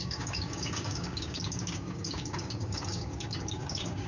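Whole boiled eggs frying in a little hot oil in a pan over a low flame: a steady sizzle with many irregular small pops and crackles.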